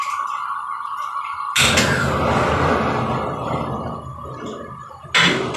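Kitchen clatter from cookware: a sharp knock about one and a half seconds in, followed by a hiss that fades over a few seconds, and a second sharp knock near the end, over a steady high thin whine.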